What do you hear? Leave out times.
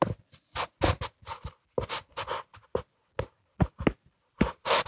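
Coloring strokes scratching across a coloring-book page.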